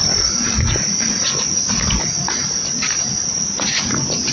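Footsteps of a person walking along a road at night, irregular scuffs and steps, over a steady high chirring of night insects.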